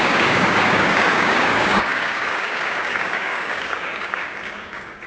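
Audience applause in a large hall, dense at first, dropping sharply about two seconds in and then dying away into scattered claps.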